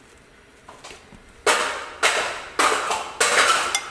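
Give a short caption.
A scoop and spoon knocking against a mixing bowl while flour is scooped in and stirred: sharp taps and clinks in three quick clusters, each fading fast.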